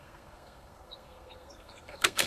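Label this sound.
rifle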